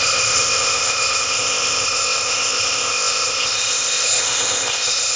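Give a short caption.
Mini metal lathe turning down a brass rod with a carbide cutting tool: a steady high whine with a hiss of cutting.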